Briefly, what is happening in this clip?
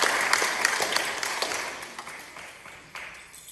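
Audience applauding.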